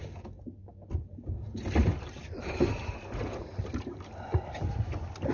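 Irregular knocks and bumps of handling in a small fishing boat, busier and louder from about one and a half seconds in.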